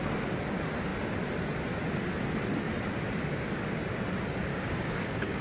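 Orchard ambience: a steady high-pitched insect trill over an even hiss. The trill breaks briefly in the middle and stops shortly before the end.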